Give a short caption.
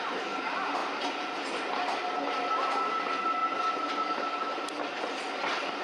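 Passenger coach rolling over jointed track and pointwork, wheels clicking irregularly over the rail joints.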